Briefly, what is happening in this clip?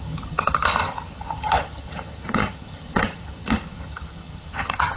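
A person biting into and crunching white chalk in the mouth.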